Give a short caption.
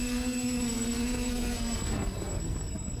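Electric motors and propellers of a TBS Discovery Pro quadcopter, heard close from its onboard camera: a steady whirring hum with a high whine while hovering. The sound turns rougher and noisier as the quadcopter comes down and sets down on the grass.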